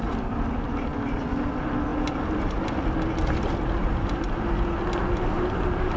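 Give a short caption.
Fat-tire e-bike motor whining steadily under way, with tyre and wind rumble underneath.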